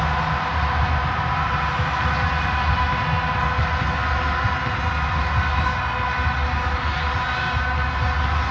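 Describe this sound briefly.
Football stadium ambience: a steady drone of many held horn tones over a low crowd rumble.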